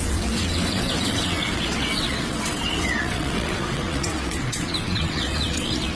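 Small songbirds chirping in several short bouts of quick downward-sliding chirps, over a steady low outdoor rumble, with a couple of sharp clicks about two thirds of the way through.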